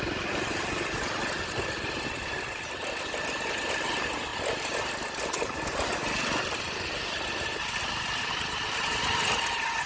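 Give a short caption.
Motorcycle engine running steadily while being ridden, its rumble rising and falling slightly with the throttle.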